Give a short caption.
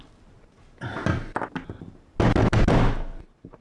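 LEGO plastic bricks and parts being pressed together with a fist against a tabletop: irregular thunks, clicks and plastic scraping.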